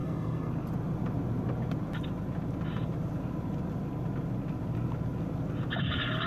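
Steady low hum of a vehicle with its engine running, heard from inside the cab with the windows up. About five and a half seconds in, a harsh, scratchy noise cuts in.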